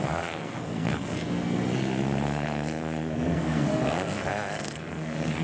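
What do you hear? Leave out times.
Several dirt bike engines racing on a dirt track, revving hard with their pitch repeatedly climbing and dropping as riders open and close the throttle, sometimes overlapping as bikes pass.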